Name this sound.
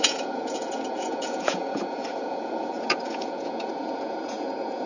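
metal parts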